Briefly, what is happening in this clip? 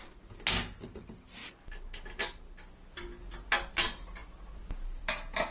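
Restored antique hand-cranked potato peeler being handled and assembled: sharp, irregular metal clicks and knocks as its cast parts, gear and perforated drum are fitted and tapped together.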